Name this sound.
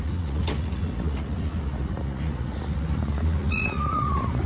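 kitten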